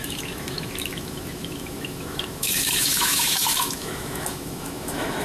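Water poured from a stainless steel measuring cup into the Ninja Foodi's inner pot over rinsed rice, a short splashing pour of about a second starting roughly two and a half seconds in.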